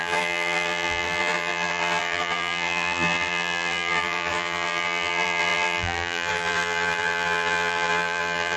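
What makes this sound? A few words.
lathe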